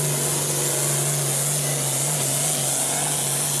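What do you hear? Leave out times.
An International Harvester farm tractor's turbocharged diesel engine runs flat out while pulling the weight-transfer sled.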